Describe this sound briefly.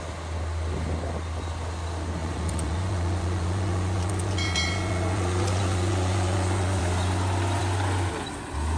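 Diesel engine of a Komatsu crawler bulldozer running steadily under load with a deep, low hum while it pushes soil.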